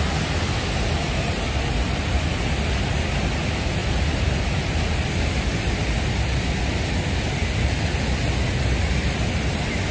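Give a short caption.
Fountain water splashing and cascading in a steady, unbroken rush.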